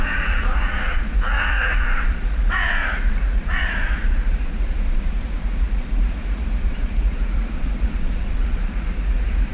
Pakalniai, Lithuania, in old oaks hollow
Old oak with burnt out hollow. I placed small microphones in the hollow to listen...crows flying overhead
Utenos apskritis, Lietuva, 2 November 2019, 15:30